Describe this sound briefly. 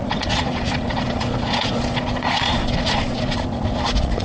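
Oil drain plug being threaded by hand into a Porsche 997 oil sump: faint scattered ticks and light scraping.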